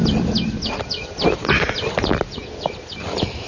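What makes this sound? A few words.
bird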